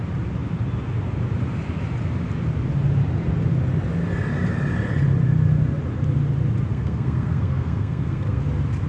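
Road traffic: a steady rumble of car engines and tyres that swells a little midway. A brief high tone sounds about four seconds in.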